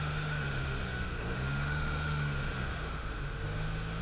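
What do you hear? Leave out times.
Snowmobile engine running under way.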